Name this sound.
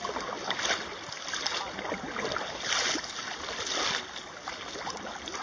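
water splashing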